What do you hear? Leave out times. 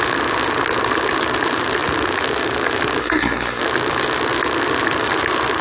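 Rain on a wet phone microphone: a steady hiss with many irregular sharp pops and crackles.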